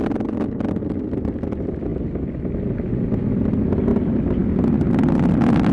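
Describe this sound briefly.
Atlas V 551 rocket in ascent.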